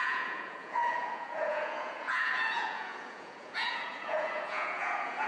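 A dog barking repeatedly in sharp, high yips, several barks each a second or so apart, echoing in a large hall.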